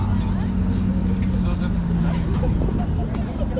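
Diesel engine of a BearCat armored police truck idling with a low, steady hum, described as quiet, under people talking nearby.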